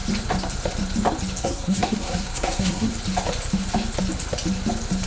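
Wooden spatula scraping and tapping against a frying pan in quick repeated strokes as scrambled eggs with sausage are stirred, over a faint sizzle of frying.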